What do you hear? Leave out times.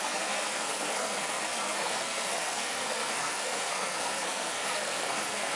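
Natural stream running.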